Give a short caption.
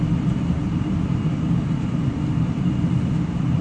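Steady low hum of background room noise, unchanged throughout.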